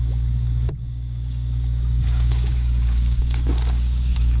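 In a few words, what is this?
trolling motor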